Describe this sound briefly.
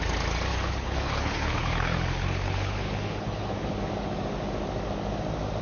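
Vintage tractor engines running, a steady low drone whose engine note shifts now and then.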